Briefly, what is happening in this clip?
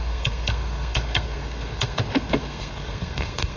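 Dozens of sharp clicks from the push-buttons of a Mercedes-Benz W202 climate control panel being pressed in irregular runs while stepping through the stored fault codes.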